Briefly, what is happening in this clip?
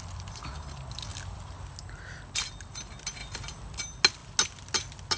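Machete chopping at the stalk of a snake fruit (salak) cluster.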